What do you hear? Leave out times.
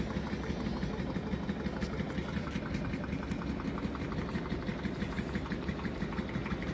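Diesel engine of an Optare Solo SR bus running as the bus drives off, a steady, rapid clatter.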